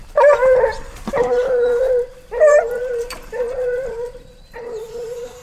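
Hog-hunting dog howling and whining in long drawn-out cries, two loud ones starting about a second and two and a half seconds in, fading out near the end.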